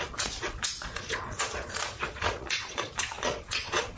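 Close-miked eating of crispy fried quail: bites and chewing crunches, several a second in an irregular rhythm, with wet mouth sounds between them.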